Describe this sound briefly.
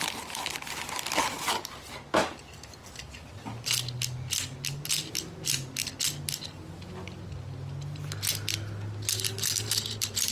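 Plastic wrapping crinkling as a small plastic toy figure is unwrapped.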